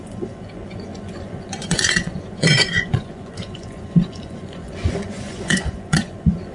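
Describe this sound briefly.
Close-up eating sounds: chewing braised pork, with a knife and fork clinking and scraping on a plate in about a dozen sharp, irregular clicks.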